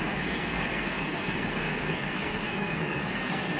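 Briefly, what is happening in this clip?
ChS7 electric locomotive hauling a passenger train rolling in past the platform.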